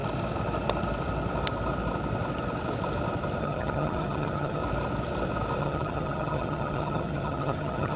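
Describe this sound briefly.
Steady background noise: a low rumble and hiss with a thin, constant whine above it and a few faint ticks. There are no clear bird calls.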